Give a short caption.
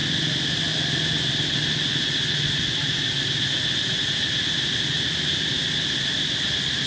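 Steady chorus of insects, a continuous high-pitched drone that never breaks.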